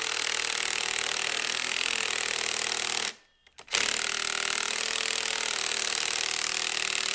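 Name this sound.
impact driver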